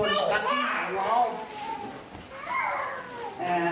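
Several people's voices talking and calling out, overlapping, some of them high-pitched.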